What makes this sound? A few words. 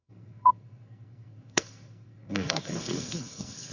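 beep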